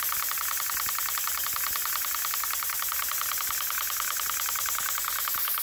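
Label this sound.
model steam engine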